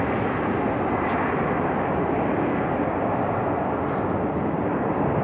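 Steady jet engine noise from a Delta Boeing 767-400 rolling along the runway.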